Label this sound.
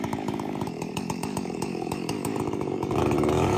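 chainsaw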